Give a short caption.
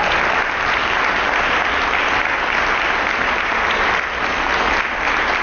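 Audience applauding steadily.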